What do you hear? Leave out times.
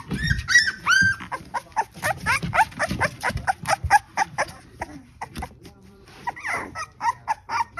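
Litter of three-week-old Bully puppies whining and squealing: many short, high-pitched cries overlapping one another, with brief lulls, over low scuffling bumps.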